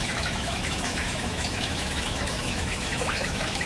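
Steady splashing of water pouring from a pipe outlet into a small pond.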